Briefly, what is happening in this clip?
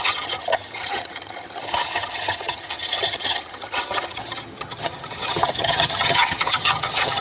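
Wooden gerbil running wheel spinning and rattling under the feet of several gerbils, with a low rumble that stops and starts several times as they jump on and off.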